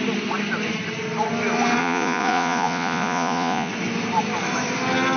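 A pack of Legends race cars running through a corner, several motorcycle-derived engines revving at once with their pitches overlapping and shifting.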